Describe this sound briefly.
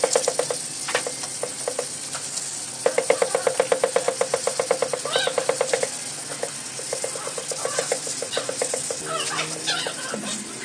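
Sandpaper on a hand sanding block scrubbing a primed car door panel: spells of rapid back-and-forth scratching strokes.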